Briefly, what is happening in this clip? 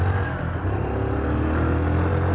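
Honda CG 150 Fan's single-cylinder four-stroke engine pulling through the gears, its pitch rising in repeated climbs.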